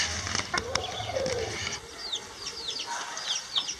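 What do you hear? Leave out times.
Chicks peeping.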